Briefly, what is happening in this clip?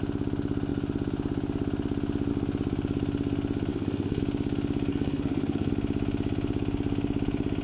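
An old water pump's engine running steadily at a constant speed, pumping water, slowly growing a little louder.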